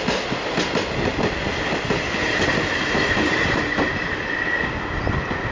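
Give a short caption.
Empty Seki 6000 coal hopper wagons rolling past, their wheels clattering over the rail joints in a fast, dense run of clicks.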